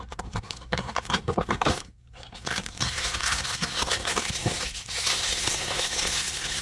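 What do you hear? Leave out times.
Cardboard packaging being pushed in and torn open along its perforations by fingernails.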